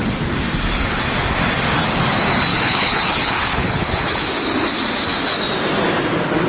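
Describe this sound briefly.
McDonnell Douglas MD-80 airliner's twin rear-mounted Pratt & Whitney JT8D turbofans on landing approach, passing overhead.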